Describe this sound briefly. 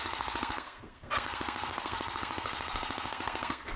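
Airsoft gun firing on full auto in three long, rapid bursts, the third the longest, with a steady mechanical whine under the shots.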